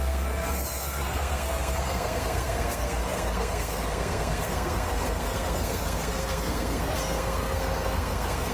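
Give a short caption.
A consist of EMD diesel-electric freight locomotives rolling past.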